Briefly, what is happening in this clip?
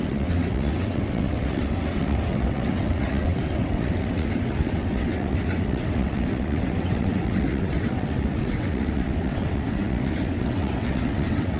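A rake of loaded bogie oil tank wagons rolling past close by: a loud, steady rolling noise of steel wheels on rail, with the clickety-clack of the wheels over the rail joints.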